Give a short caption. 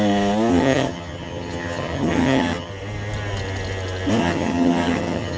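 Dirt bike engine revving as it is ridden off-road: its pitch climbs under throttle and falls away again, over and over.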